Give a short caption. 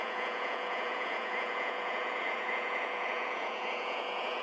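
MTH Proto Sound 3.0 freight-yard effect from the model diesel's onboard speaker: the crew working on the locomotive's brake shoes, a steady work noise over a constant hum.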